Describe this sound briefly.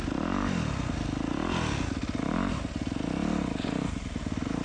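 Yamaha dirt bike engine running, its revs rising and falling over and over as the throttle is opened and closed.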